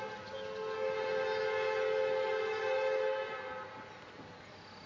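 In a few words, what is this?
train horn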